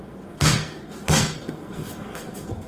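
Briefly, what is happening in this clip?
A basketball striking hard surfaces during a shot.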